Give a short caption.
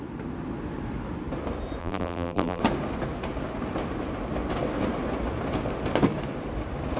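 Aerial fireworks bursting: a dozen or so sharp bangs at irregular intervals, over a steady background rumble of further bursts.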